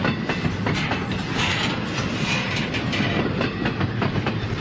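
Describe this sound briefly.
Freight train cars rolling steadily past, their wheels clicking over the rail joints above a continuous rumble.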